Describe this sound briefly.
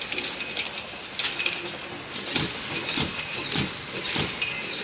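Automatic wrap-around bottle-labeling machine with a rotary turntable running: a steady mechanical whir broken by irregular sharp clicks and clacks from its moving parts and the small glass bottles.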